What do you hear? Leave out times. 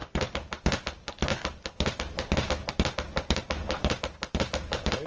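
Speed bag punched in a steady basic rhythm, the bag knocking rapidly and evenly as it rebounds off an overhead wooden platform. The even, unbroken rhythm is the sign of the strikes being kept on time, with the same size of rotation each punch.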